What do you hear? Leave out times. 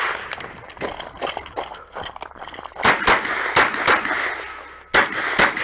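Revolver shots fired in rapid strings of several at a time. Short gaps between the strings are where the cylinder is reloaded.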